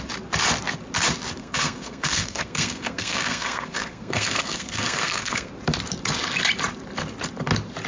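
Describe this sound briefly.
Hands kneading, stretching and pressing slime, giving a dense run of crisp crinkling, crackling and tearing sounds.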